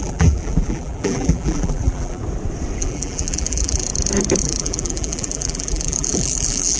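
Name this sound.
fishing reel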